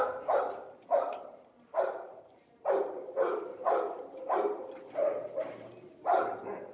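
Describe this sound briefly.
A dog barking repeatedly.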